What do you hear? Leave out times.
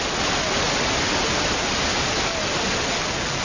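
Loud, steady rush of a river in flood.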